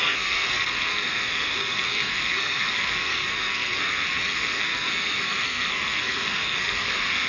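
Steady rush of a waterfall pouring down a rocky gill, close to the microphone.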